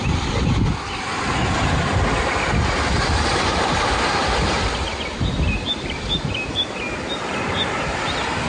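Wind buffeting the microphone in uneven gusts, over a steady wash of surf on a sandy beach.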